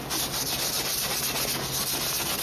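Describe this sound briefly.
Scratchy rubbing on a freshly welded aluminum pipe.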